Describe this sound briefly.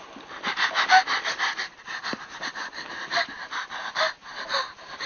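A person's heavy, rapid panting.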